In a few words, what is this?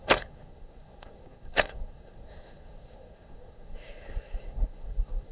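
match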